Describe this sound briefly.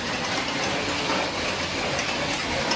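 Dog-powered treadmill running fast under a Belgian Malinois: a steady rattling clatter of the belt and rollers, with many small quick knocks from the running.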